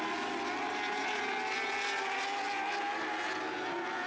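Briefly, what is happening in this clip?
Several motorcycle-engined dwarf race cars running together at racing speed on a dirt oval: a loud, steady, layered engine drone, the separate engine pitches wavering slightly up and down.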